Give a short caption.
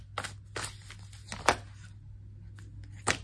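A deck of oracle cards being shuffled in the hands: a run of soft, irregular card snaps and slaps, over a faint steady low hum.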